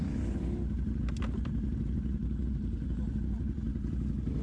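Can-Am ATV engine idling steadily, with a few sharp clicks of clatter about one and a half seconds in.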